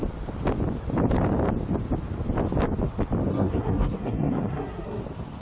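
Wind buffeting the microphone in irregular gusts over the low rumble of a car travelling on an expressway, fading away near the end.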